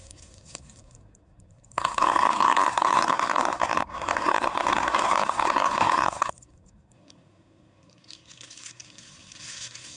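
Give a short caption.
Small plastic heart-shaped beads poured and jostled in cupped hands, clattering against one another.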